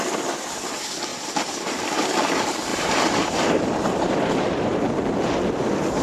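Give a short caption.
Wind rushing over a handheld camera's microphone mixed with a snowboard scraping over packed snow during a run down the piste, loud and continuous, rising and falling as the board turns.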